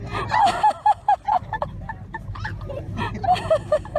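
Geese honking: runs of short, repeated calls, several a second, coming in bursts.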